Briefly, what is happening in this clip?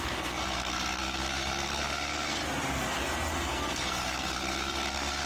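Belarus MTZ 510 tractor's diesel engine running hard under load as it hauls a heavily loaded sugarcane trolley.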